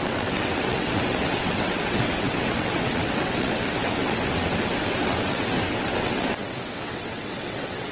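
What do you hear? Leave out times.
Waterfall.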